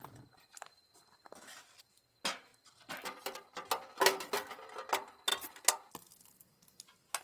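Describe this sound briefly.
Split firewood being handled and stacked into a small metal fire stand.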